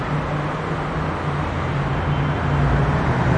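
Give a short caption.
Traffic on a rain-wet city street: a continuous hiss of tyres on the wet road that slowly swells and fades as vehicles pass, over a low steady engine hum.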